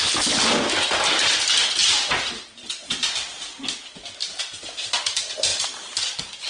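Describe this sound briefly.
Boxer dogs scrambling on a tiled floor, their claws scrabbling and clicking on the tiles.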